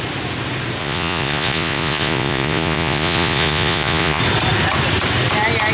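Busy street-stall ambience: a steady traffic hum with voices in the background, and a run of sharp knocks and clacks that starts about one and a half seconds in and grows denser in the second half.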